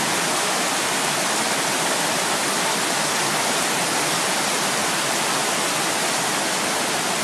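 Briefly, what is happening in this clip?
Heavy rain falling in a steady, even hiss.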